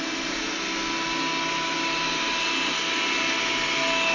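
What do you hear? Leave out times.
Robot vacuum cleaner running: a steady motor whirr with a few faint steady tones, slowly growing louder.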